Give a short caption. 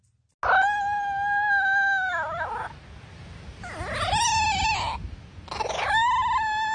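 A small dog howling.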